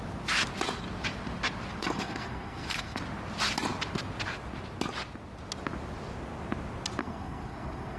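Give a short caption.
Tennis racket strings striking a ball and the ball bouncing on the court: a string of sharp pops at irregular intervals, some in quick pairs, over a steady outdoor background.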